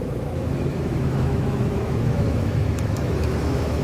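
Steady low rumble of motor-vehicle traffic, with a couple of faint clicks about three seconds in.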